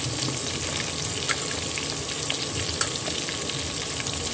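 Marinated chicken pieces deep-frying in hot oil in a kadhai: a steady sizzle with scattered sharp pops, the clearest about one and a half seconds in and again at three seconds.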